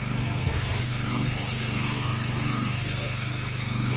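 Pressure-washing rig running steadily: a motor hum under the hiss of a spray stream thrown up onto house siding.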